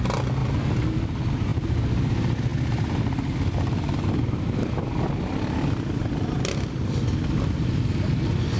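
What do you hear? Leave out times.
Motorcycle engines running in slow traffic as a stream of bikes rides past, a steady low rumble, with a couple of short sharp clicks.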